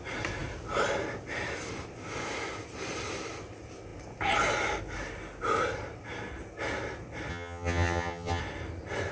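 A man's heavy breathing close to the microphone, irregular breaths about every second, winded from bodyweight exercise. A few faint clicks near the end.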